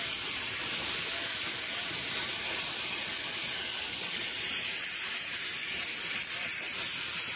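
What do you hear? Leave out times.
Narrow-gauge steam locomotive hissing steadily as it blows steam while running slowly past at low speed.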